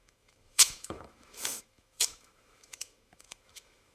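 Duct tape being pulled off its roll and torn by hand: a sharp rip about a second in, a longer pull of tape off the roll, and another short rip a little after two seconds.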